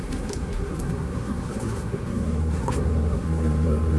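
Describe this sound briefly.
Light scratching and small taps of a wet-glue applicator tip drawn over the back of a die-cut cardstock flower, with some paper handling.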